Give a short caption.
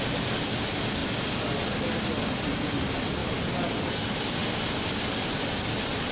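Steady hiss of spray-painting guns and paint-booth air in a car-body paint shop.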